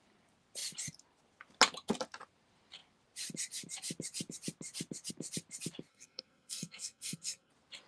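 Quick puffs of air from a hand-squeezed air pump, about five squeezes half a second in short runs with pauses between, blowing on wet alcohol ink to texture it. A louder rattle about one and a half seconds in.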